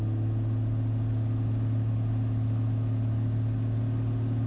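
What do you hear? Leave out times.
Light aerobatic plane's piston engine and propeller droning steadily, as heard in the cockpit.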